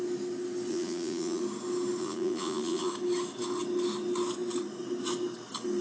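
Surgical suction aspirator running with a steady hum and hiss. From about one and a half seconds in it crackles and slurps in short irregular bursts as the tip draws up blood and saliva from the extraction site.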